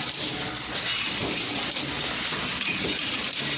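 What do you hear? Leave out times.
Automatic hot nut forging line running: a loud, continuous clatter of metal on metal, with forging press strokes and the clinking of hot nut blanks.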